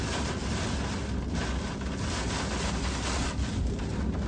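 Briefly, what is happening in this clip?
Wind and heavy rain beating on a car being driven through a hurricane, heard from inside the cabin over a steady low road and engine rumble.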